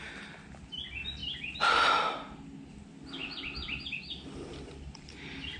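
A small songbird calling in quick runs of short high notes, once about a second in and again midway. About two seconds in, a short, loud, breathy whoosh close to the microphone.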